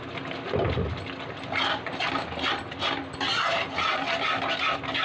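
Metal spatula stirring and scraping thick masala paste in a kadhai as it fries, with repeated scrapes about two a second. A single knock comes about a second in.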